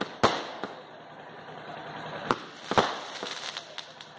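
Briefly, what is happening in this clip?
Aerial fireworks shells bursting in the sky: about seven sharp bangs at irregular intervals, with crackling between them.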